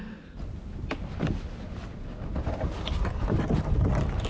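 A long snow-covered cottonwood log being dragged and shifted over frozen ground: scattered knocks and scrapes of wood over a low rumble.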